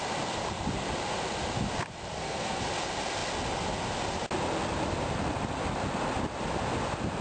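Heavy sea surf breaking and churning around rocks, a loud, steady rush, with wind buffeting the microphone.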